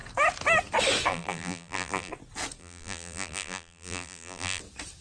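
French bulldog puppy giving a few short, high whimpers in the first second, followed by soft scattered clicks and rustling.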